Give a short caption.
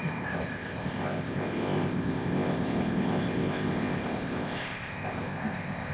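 HO-scale model diesel locomotives and freight cars running along the layout's track.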